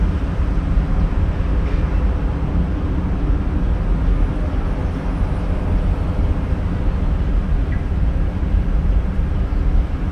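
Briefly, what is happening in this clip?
Steady outdoor ambience: a low, even rumble of distant road traffic with a constant mechanical hum under it.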